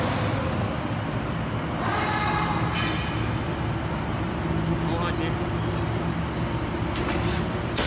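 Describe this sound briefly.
Laser tube cutting machine.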